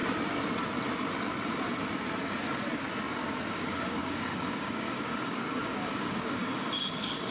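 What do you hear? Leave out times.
Bread bajji deep-frying in a kadai of hot oil, the oil sizzling steadily over constant street traffic noise.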